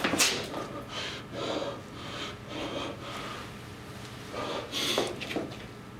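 A person breathing heavily and snorting in short, irregular bursts.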